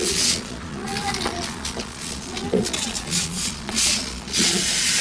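Rustling in the hay and straw bedding of a rabbit hutch, in short scattered bursts, over a steady low background with faint voices in the distance.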